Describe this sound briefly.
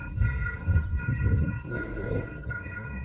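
Railroad crossing warning bell ringing in a steady, even rhythm.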